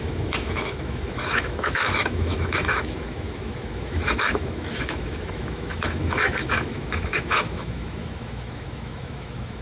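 A kitten's claws and paws scratching and clicking on a wooden floor and against cables as it plays, in scattered short bursts that stop about seven and a half seconds in.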